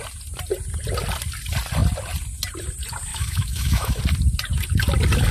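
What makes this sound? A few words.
water sloshing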